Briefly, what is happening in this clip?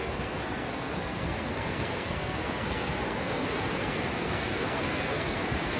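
Ocean surf washing up the beach right at the microphone.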